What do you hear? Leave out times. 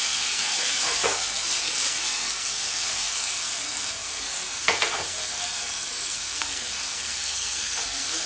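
Water spinach and garlic sizzling in a frying pan over a gas flame while being stir-fried with wooden chopsticks, which click against the pan several times.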